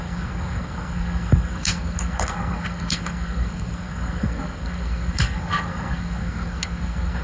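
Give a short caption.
Irregular sharp clicks and ticks from a Sulawesi giant stag beetle (Dorcus titanus typhon) and a Mesotopus tarandus stag beetle grappling: hard mandibles, shells and clawed legs knocking against each other and the driftwood. The clicks come singly and in short clusters.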